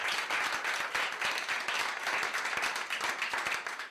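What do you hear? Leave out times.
A group of people applauding, many hands clapping fast and unevenly.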